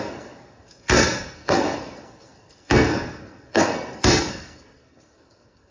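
Multi-shot aerial firework cake (Sony 'Terminator 3' sky shot) firing: six sharp bangs at uneven spacing over about four and a half seconds, each dying away in an echo over about a second, then a pause of about a second and a half.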